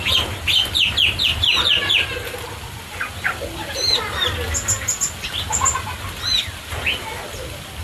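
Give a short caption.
A mixed group of small caged aviary birds chirping and calling, many short chirps and whistles overlapping.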